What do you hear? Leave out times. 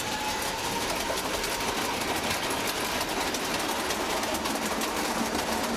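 O gauge electric model train running on the layout's track: a steady motor whirr mixed with the clatter of its wheels over the rails, at an even level.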